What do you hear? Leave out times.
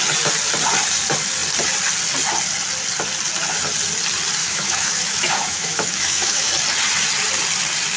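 Chopped onions, tomatoes and green chillies sizzling in hot oil in a pan, stirred with a wooden spatula that knocks and scrapes against the pan now and then.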